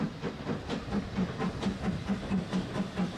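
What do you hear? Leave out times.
Steam locomotive in GWR green livery working hard at the head of a train of coaches.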